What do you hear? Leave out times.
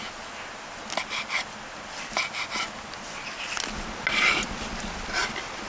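Kitchen knife chopping sliced ham on a wooden cutting board: irregular knocks of the blade striking the wood.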